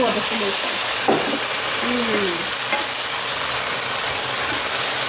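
White wine sizzling in a hot frying pan of toasted risotto rice and shallots, a steady loud hiss as the wine cooks off. The rice is stirred with a spatula as it sizzles.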